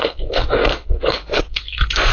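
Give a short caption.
Crushed ice being bitten and chewed close to a clip-on microphone: a rapid, continuous run of crisp crunches, with a few short lulls.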